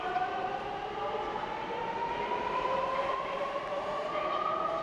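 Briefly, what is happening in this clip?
Double-deck electric train pulling out of an underground platform. Its motor whine climbs steadily in pitch as it gathers speed, over the rumble of the cars.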